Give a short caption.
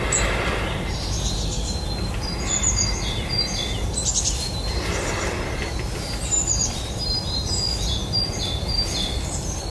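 Small woodland birds chirping and calling on and off over a steady low background rumble.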